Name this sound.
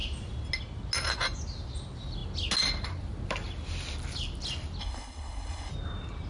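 kitchen utensils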